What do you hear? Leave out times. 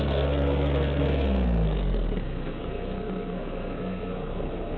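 John Deere garden tractor engine running under the rider.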